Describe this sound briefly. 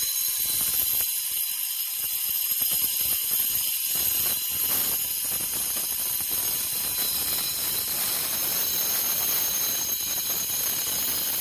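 Grinder with a diamond disc cutting into stone, running loud and steady with a high whine.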